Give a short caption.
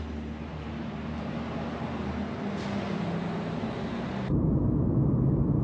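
Steady motor vehicle noise: an engine hum under road noise.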